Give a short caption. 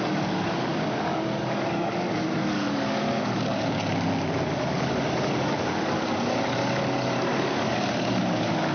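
Several street stock race car engines running on a dirt oval, with overlapping pitches rising and falling as the cars pass and rev.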